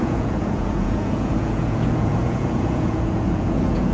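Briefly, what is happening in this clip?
Bus engine heard from inside the passenger saloon, with a slight cooling fan noise. The engine note sinks as the bus slows.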